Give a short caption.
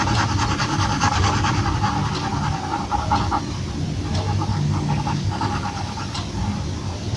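Graphite pencil scratching on paper in rapid, short hatching strokes.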